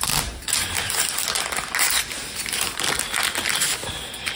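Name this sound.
paper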